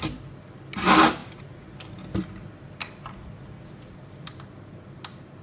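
Plastic remote-control toy car being set down and slid on a hard surface: a scrape as it lands, a louder rasping scrape about a second in, then a few light clicks.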